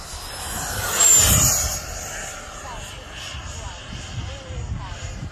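Wemotec 100 mm electric ducted fan of a Black Horse Viper XL RC jet passing low and fast: a high whine over a rush of air that swells to a peak about a second in. As it goes by the whine drops slightly in pitch, then the sound fades as the jet climbs away.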